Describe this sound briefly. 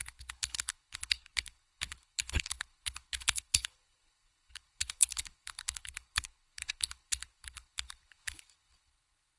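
Typing on a Cherry MX mechanical keyboard: fast runs of clacking keystrokes broken by short pauses.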